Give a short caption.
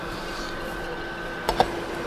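Cookware being handled on a two-burner camping gas stove.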